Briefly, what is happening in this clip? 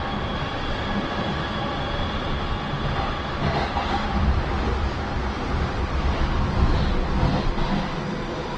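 Moscow Metro train heard from inside the car while running through the tunnel: a steady rumble of wheels on rail with a faint motor whine and some wheel squeal.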